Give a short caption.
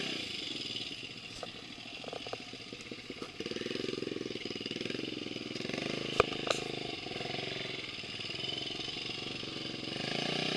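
Off-road dirt bike engine running and revving.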